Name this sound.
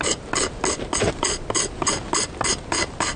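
scraping tool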